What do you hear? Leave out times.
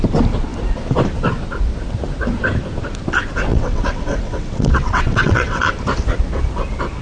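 Mixed-breed dog panting, short quick breaths throughout, out of breath from running and jumping.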